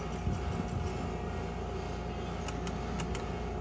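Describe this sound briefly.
Steady low hum of the room around a skill game machine, with a faint constant tone.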